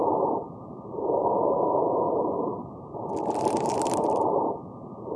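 Auscultated lung sounds with fine crackles (rales): breath sounds swell and fade with each breath, with brief high-pitched crackling pops late in inspiration. They are the sign of collapsed small airways (bronchioles, alveoli) snapping open as air comes in.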